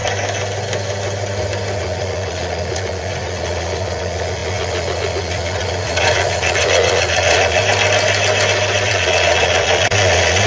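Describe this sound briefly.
Small metal lathe running while a 12 mm twist drill bores through an aluminium casting in the chuck: a steady motor hum under the cutting noise of the drill.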